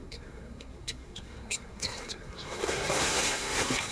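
Small birds chirping: about six short high chirps spread over the first two and a half seconds, then a rustling noise that swells over the last second and a half.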